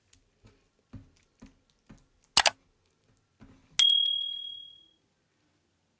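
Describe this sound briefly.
Tableware being handled and set down: several soft knocks, a sharp clack.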